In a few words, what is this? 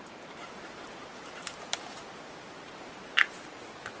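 scissors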